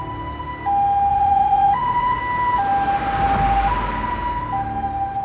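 Ambulance two-tone siren switching between a high and a low note about once a second. A rush of the vehicle driving past swells and fades about halfway through.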